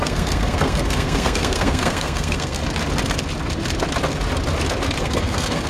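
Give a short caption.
Dime- to nickel-size hail and heavy rain pelting a car's roof and windshield, heard from inside the cabin as a dense, steady clatter of countless small impacts. A steady low rumble runs underneath.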